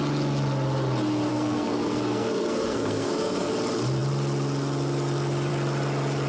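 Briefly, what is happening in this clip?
Ram heavy-duty pickup truck's engine running at high revs under heavy load as it drags a weight-transfer pulling sled.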